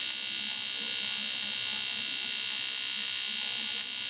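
AC TIG welding arc from an Eastwood TIG 200 AC/DC welder on thick 6061 aluminum: a loud, steady electric buzz held without a break, dipping briefly twice.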